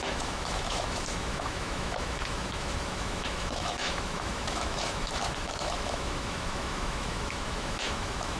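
Scattered light clicks and taps of hands handling food and kitchenware: sliced cucumber laid onto bowls of noodles and a plastic colander moved about, over a steady faint hiss.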